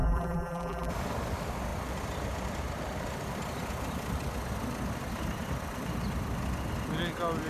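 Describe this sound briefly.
Car driving slowly, heard from inside the cabin: a steady low engine and road rumble with small swells in level.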